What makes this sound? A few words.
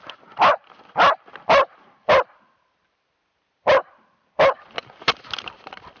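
dog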